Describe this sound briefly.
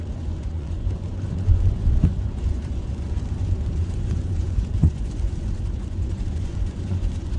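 Inside a car's cabin, a steady low rumble of engine and wet road while driving slowly in rain.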